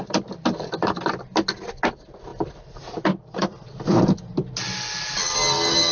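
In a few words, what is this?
circular saw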